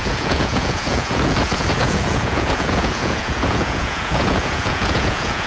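Storm wind blasting against a phone microphone: a loud, unsteady rush with heavy low buffeting that cuts in abruptly at the start.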